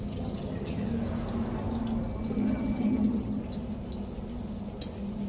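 Boiled eggs sizzling in hot oil in a steel wok, with a steady hiss and a low hum underneath. A metal spatula knocks against the pan about half a second in and again near the end.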